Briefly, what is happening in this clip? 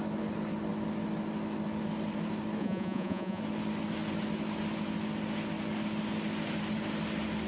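Steady machine hum, like a motor running at an even speed, with an unchanging drone.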